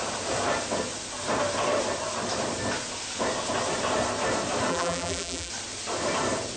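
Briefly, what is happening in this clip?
Mushroom and onion sauce with whiskey, cream and gravy hissing and bubbling in a hot frying pan as it starts to reduce, stirred with a spoon.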